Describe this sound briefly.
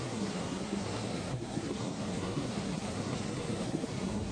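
Steady roar of rushing water from Niagara's Horseshoe Falls, with wind buffeting the microphone.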